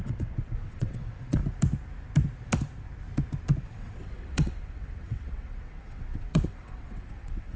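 Computer keyboard typing: irregular keystrokes, a quick run of clicks from about one to two and a half seconds in, then single strokes spaced out.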